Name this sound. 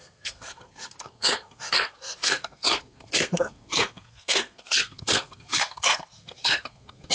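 brad nailer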